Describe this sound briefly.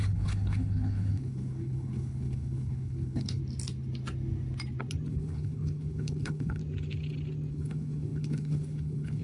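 Small clicks, taps and scrapes of hands handling a small plastic colour pot and a bowl of slime glue.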